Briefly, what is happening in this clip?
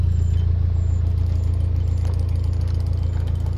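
Narrowboat's inboard engine running steadily at low revs, a deep even throb.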